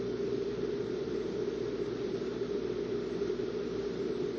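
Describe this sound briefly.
A car driving at a steady pace: even engine and road noise that does not change.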